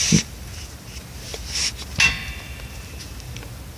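A single sharp metallic clink about two seconds in, ringing briefly, as a hand handles the truck's damaged wheel hub and brake parts. Otherwise low background.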